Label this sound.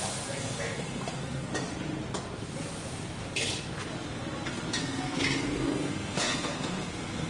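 wok sizzling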